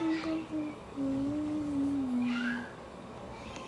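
A young woman humming with closed lips: a couple of short notes, then one long lower note about a second in that slowly steps down in pitch and stops near the three-second mark.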